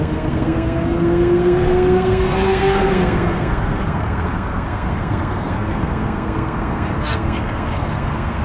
Sitting in the grass at Acacia Park, cars and normal human interaction can be heard. Recorded with ZOOM H4N Pro with a dead cat.
CO, USA, 14 May 2018